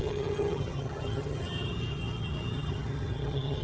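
Busy street traffic: a steady low rumble of engines, with a vehicle horn held for under a second at the start and crowd voices in the background.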